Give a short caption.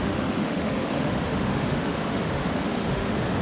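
Steady rushing of water from a waterfall cascade pouring into a rocky river pool.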